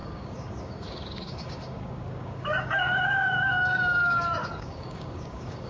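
A rooster crowing once, about two and a half seconds in, ending in a long held note that falls slightly in pitch. Small birds chirp faintly throughout.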